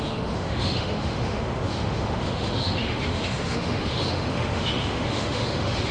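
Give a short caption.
Songbirds chirping and singing in many short, overlapping calls throughout, over a steady background hiss of outdoor noise.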